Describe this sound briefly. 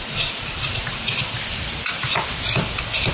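Whittling knife slicing thin chips from an eastern white pine carving: short, crisp cuts at irregular intervals, sometimes two or three in quick succession, over a faint steady hiss.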